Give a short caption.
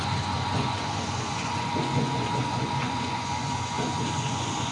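Electric meat grinder running steadily, a low motor hum with a steady whine over it, as an Oreo cookie is fed through and ground into crumbs.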